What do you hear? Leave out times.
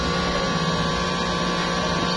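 A steady hum with several held tones over a low background hiss, unchanging throughout.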